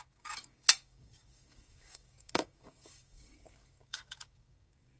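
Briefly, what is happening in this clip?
Small metallic clicks and taps of an L-shaped Allen key working loose the bolts on a motorcycle exhaust cover.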